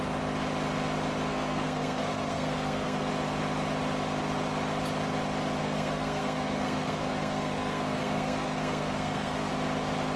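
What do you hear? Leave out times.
Fire engine's motor running steadily at the fire scene.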